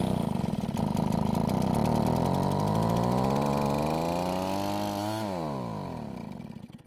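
RedMax backpack blower's two-stroke engine firing up and running on its own, its pitch climbing steadily as it revs up for several seconds, then shut off about five seconds in and winding down to a stop. This is the first start after fitting a replacement aftermarket flywheel, which the owner takes to have been the cause of the no-start.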